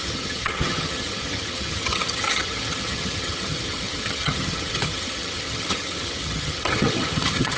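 Axe striking wood in sharp, irregular blows, chopping kindling to start a fire: one loud strike just under a second in, a few scattered knocks through the middle, and a quick run of strikes near the end.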